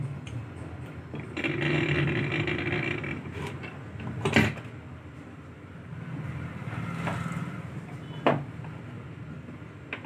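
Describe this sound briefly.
Sharp metal clicks and clinks as parts are fitted into the top housing of a hand-cranked bel sharbat machine.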